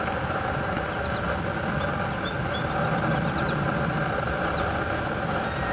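Steady low mechanical hum, like an engine running, with a few faint, short high chirps about halfway through.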